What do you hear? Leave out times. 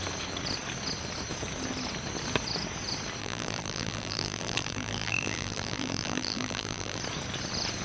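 Steady high insect chirring with a regular pulsing trill, over an even patter of rain on the tent. A few faint clicks break through now and then.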